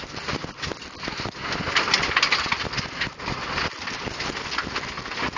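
1.0-litre Nissan Micra rally car driven hard on loose gravel, heard from inside the stripped cabin: engine and tyre noise with a dense clatter of stones thrown against the underbody and wheel arches. It grows louder about one and a half seconds in.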